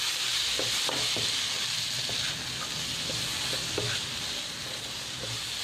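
Diced pineapple sizzling in hot oil in a nonstick wok over high heat, with a wooden spatula scraping and tapping against the pan at irregular intervals as it is stirred.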